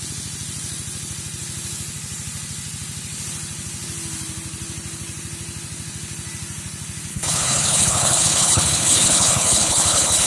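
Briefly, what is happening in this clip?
Small engine of a walk-behind slasher mower running steadily at working speed as it clears undergrowth.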